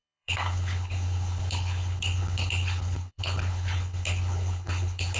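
Computer mouse clicking, a dozen or so short irregular clicks, over a steady low electrical hum.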